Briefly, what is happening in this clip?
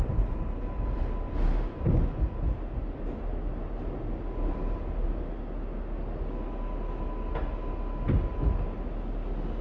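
R188 subway train standing in an underground station with its doors open, its equipment giving a steady hum and hiss.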